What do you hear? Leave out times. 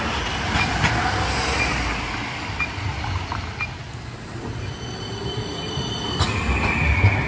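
Amsterdam street trams running on street track.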